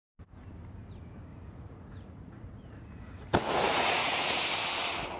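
Small cone-shaped firework going off with a sharp crack about three and a half seconds in, then a loud hiss for nearly two seconds as it sprays fire and smoke, before fading out.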